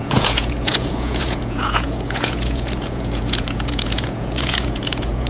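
A foil-and-plastic food wrapper crinkling as it is handled: a scatter of short crackles and rustles over a low steady hum.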